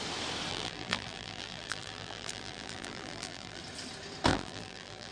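A car driving past on a wet road, its tyres hissing, dying down about half a second in. After that a quieter background hiss with a few sharp clicks, and a louder knock about four seconds in.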